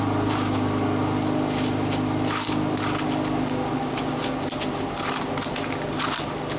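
A plastic Gyrobifastigium twisty puzzle is being turned by hand: scattered light clicks and short scrapes of its pieces sliding and snapping into place, over a faint steady hum.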